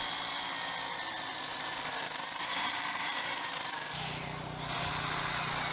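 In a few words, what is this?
machinery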